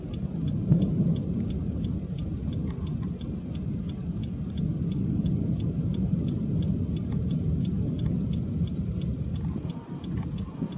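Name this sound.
hazard flasher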